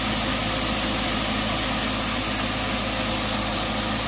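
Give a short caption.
Mathieu MC110 compact street sweeper running, its engine humming steadily while the rotating side brushes sweep the ground.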